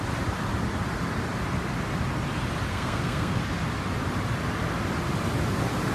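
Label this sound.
ocean waves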